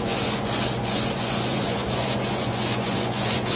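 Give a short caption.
Sponge scrubbing a stainless steel sink basin coated with Ajax powder cleanser, in quick back-and-forth strokes that keep up throughout.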